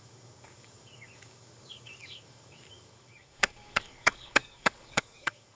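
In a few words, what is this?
raps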